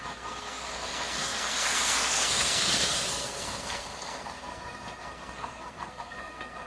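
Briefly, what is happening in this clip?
Diesel locomotive rolling slowly past at close range.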